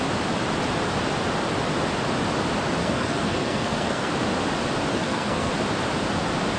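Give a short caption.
A 48-foot waterfall pouring into its plunge pool: a steady, unbroken rushing of falling water.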